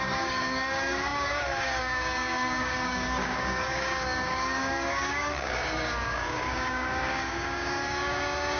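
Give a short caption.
Nitro two-stroke glow engine of a SAB Goblin 700 RC helicopter running at flight speed along with its rotor, its pitch sagging briefly and recovering several times as the Maxx governor holds head speed through manoeuvres.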